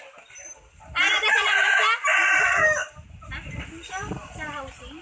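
A rooster crowing once, a loud call of about two seconds with a short break before its last part.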